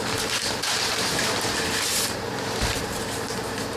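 Paper rustling in short bursts as packing paper and a note are handled, with a soft dull thump a little before three seconds in, over a faint steady hum.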